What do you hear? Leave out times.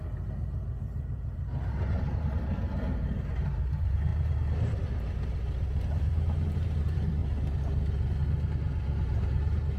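A full-size SUV's engine runs steadily under load as it plows snow with a front V-plow and a rear drag plow. Mid-range scraping and rushing noise from the blades pushing snow over the pavement swells and fades over the drone.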